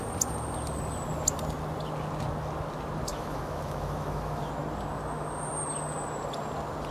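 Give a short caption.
Steady outdoor background rumble with a low hum, of the kind distant traffic makes.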